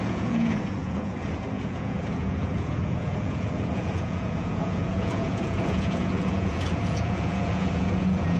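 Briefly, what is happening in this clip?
Diesel engine of a 2000 Hino RG1JSKA bus running steadily under way, heard from inside the cabin at the front, with road noise underneath.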